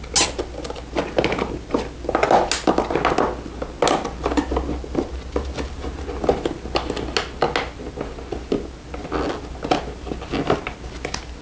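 Gloved hands fastening wiring to a motorcycle frame with plastic cable ties: irregular small clicks and rustles of plastic and cable, with a few sharper snaps.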